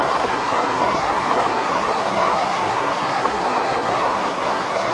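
A shallow, rocky river rushing over stones and small rapids: a steady, even rush of water.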